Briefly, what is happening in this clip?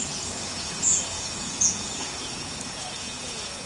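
Small birds chirping outdoors.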